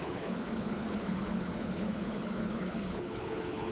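Steady machinery and ventilation hiss of a naval operations compartment, with a low hum that comes in about half a second in and drops away near the end.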